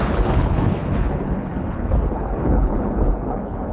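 A long rolling rumble like thunder. Its hiss fades away over the first three seconds while a deep rumble carries on underneath.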